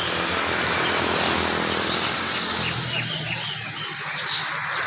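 Steady background rumble and hiss like passing traffic, with a few short, high bird chirps about halfway through.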